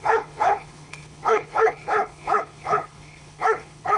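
A dog barking in quick runs of short, high barks, about three a second: three barks, a pause, five barks, then two more. A steady low hum runs underneath.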